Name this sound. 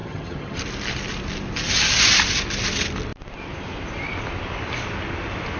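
plastic bag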